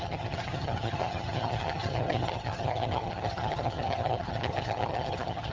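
Fishing boat's engine running steadily, a low hum with a rattly mid-range, with many faint light knocks over it.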